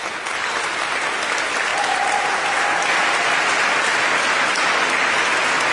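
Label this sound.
audience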